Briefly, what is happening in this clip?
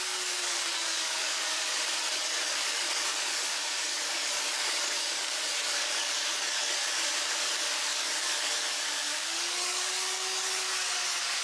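A few clicks.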